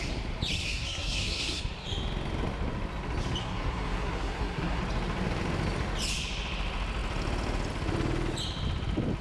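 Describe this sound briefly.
Go-kart running flat out round an indoor track, heard onboard as a steady loud rumble of motor and rushing air.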